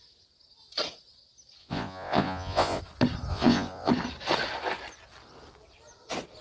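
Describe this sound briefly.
Irregular sharp knocks and clanks with short bursts of scraping, the sound of manual cement-brick making with shovels and a brick mould, over a faint steady high-pitched whine.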